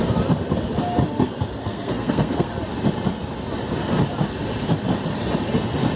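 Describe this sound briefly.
Steady rumble of a train of LHB passenger coaches passing close by on the next track, with rapid, irregular clickety-clack of wheels over rail joints.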